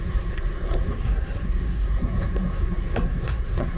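Screwdriver working the screws of a plastic charger case: scattered small clicks and creaks, a few of them sharper, over a steady low rumble.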